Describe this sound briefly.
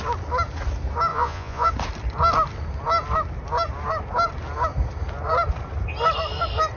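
A flock of geese honking, many short overlapping calls repeating throughout, over a low rumble.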